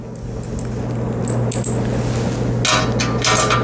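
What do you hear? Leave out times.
Small steel bolts and washers clinking and jingling as they are handled and fitted through holes in a pellet grill's metal lid, with scattered light metal ticks and a few brief rings. A faint steady hum lies underneath.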